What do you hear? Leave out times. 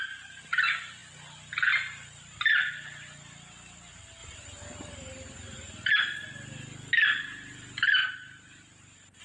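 Monkey calls used as a lure.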